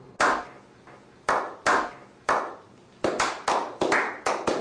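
Slow clap by a small group of men: single hand claps about a second apart at first, then quickening into faster applause from about three seconds in, each clap echoing.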